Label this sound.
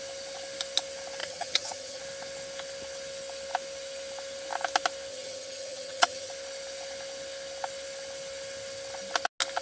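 pressure washer gun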